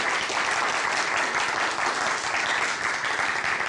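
An audience applauding, many hands clapping together at a steady level.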